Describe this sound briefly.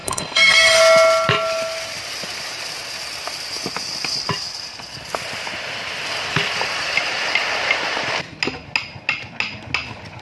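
A wood fire burning.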